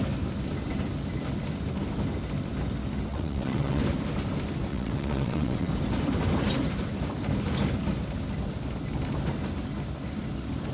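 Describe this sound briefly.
Steady rumble and rattle of a vehicle travelling over a rough, unpaved gravel road.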